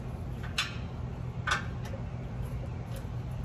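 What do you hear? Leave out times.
A wrench working the motor mounting bolts of an air compressor loose.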